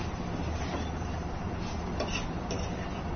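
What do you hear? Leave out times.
Chicken and onion filling sizzling in a non-stick frying pan while a spatula stirs and scrapes through it. The spatula clicks and knocks against the pan.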